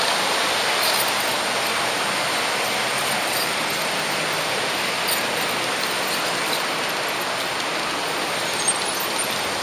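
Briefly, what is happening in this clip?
HO-scale model train rolling along the track.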